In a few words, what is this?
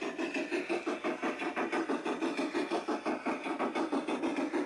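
model train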